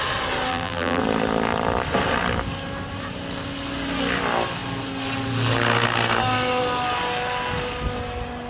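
Electric HD-750 RC model helicopter flying 3D aerobatics, its motor and rotor whine gliding up and down in pitch. It grows louder twice, about half a second in and again about five and a half seconds in.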